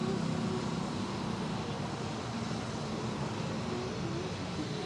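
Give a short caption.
A motor vehicle engine running steadily at low revs, a continuous low hum, over the general noise of road traffic.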